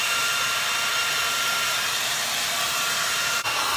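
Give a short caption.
A few clicks and knocks.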